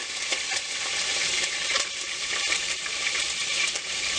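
Pieces of dove breast frying in hot oil in a pot, a steady sizzle with many small crackles and pops. The oil is on the hot side.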